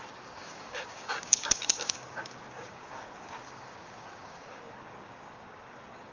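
Siberian huskies at play, with a quick burst of sharp yips about one and a half seconds in.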